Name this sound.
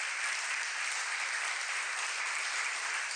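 audience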